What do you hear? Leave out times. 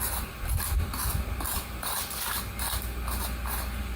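Volcanic stone face roller being rolled over the skin.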